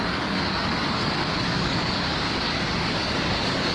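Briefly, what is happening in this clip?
Steady road-traffic noise on a busy city street, an even rush of passing vehicles.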